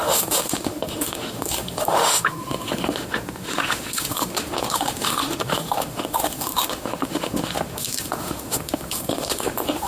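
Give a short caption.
Close-miked crunching and chewing of green papaya salad and raw vegetables, a steady run of irregular crisp bites and chews.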